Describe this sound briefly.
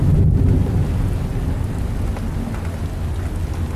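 Steady rain falling on pavement.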